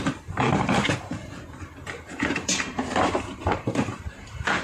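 Plastic snap clips of a spin mop bucket's top frame being pried loose with a screwdriver and the frame pulled off: a run of irregular plastic clicks, creaks and knocks.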